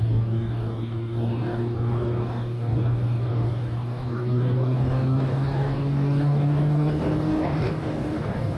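Triumph Sprint ST 955i's inline three-cylinder engine running under way, heard from the front of the motorcycle. Its note climbs slowly as the revs build, then changes pitch about seven and a half seconds in.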